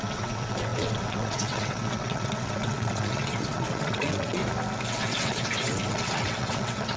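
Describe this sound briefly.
Pork and pig intestines simmering in coconut milk in a wok, bubbling and popping steadily as the broth cooks down, over a steady low hum.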